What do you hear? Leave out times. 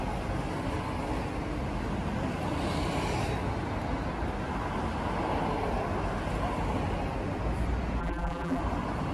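Traffic noise from cars passing on a city street: a steady wash of road noise that swells now and then as vehicles go by.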